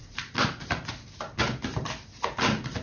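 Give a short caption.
Tarot cards being handled and shuffled.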